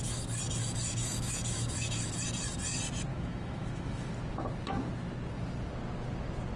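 A chef's knife blade scraped back and forth on a whetstone, about two strokes a second, stopping about three seconds in. Near five seconds a single sharp clack as the knife is set down on the wooden counter.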